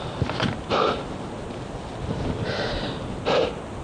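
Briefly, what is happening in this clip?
A mountain-bike rider breathing hard close to the microphone while stopped.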